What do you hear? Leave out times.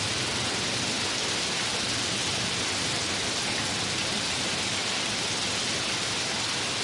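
Heavy storm rain pouring steadily, a dense even hiss.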